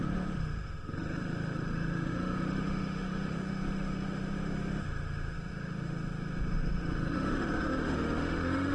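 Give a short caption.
Single-cylinder supermoto motorcycle engine heard from the rider's helmet, revving and easing off again and again over a rutted dirt track.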